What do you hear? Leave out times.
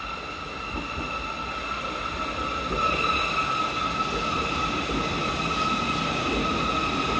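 Metro train passing through the station: a rumble of wheels on rail with a high whine in two pitches.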